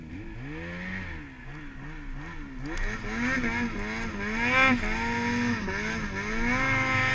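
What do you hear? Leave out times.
Snowmobile engine revving up and down repeatedly while the sled ploughs through deep powder.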